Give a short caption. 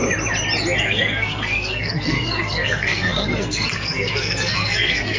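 White-rumped shamas singing, a dense chorus of many overlapping whistles and rapid chirps with no pause, from several caged birds singing at once.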